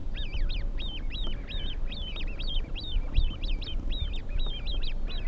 Unieszewo, Jezioro, Wiosła - Small duckies, calm lake
Poland, 27 July, ~15:00